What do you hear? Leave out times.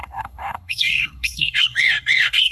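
Common myna singing in full voice, a fast, almost unbroken chatter of sharp clicks, squawks and slurred whistles.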